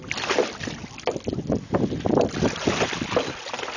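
Sea water splashing and lapping irregularly against the boat's side and a large float, with wind buffeting the microphone.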